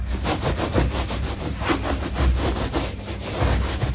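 A cloth rubbed back and forth over a wet leather boot, wiping off cleaner, in quick repeated strokes.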